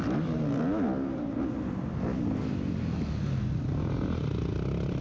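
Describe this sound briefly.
Motocross bike engine recorded onboard during a race-track lap, its pitch rising and falling again and again as the throttle is opened and shut.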